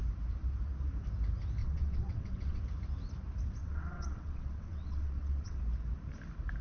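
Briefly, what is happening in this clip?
Outdoor riverbank ambience: a steady low rumble like wind on the microphone, with faint short bird-like chirps now and then and a faint high-pitched pulsing tone throughout.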